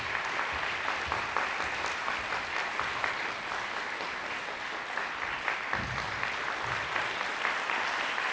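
Audience applauding, a dense steady clatter of many hands clapping that dies away quickly near the end.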